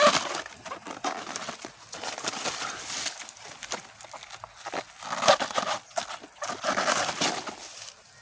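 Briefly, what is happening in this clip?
Layers of a banana pseudostem being pulled apart and peeled back by hand.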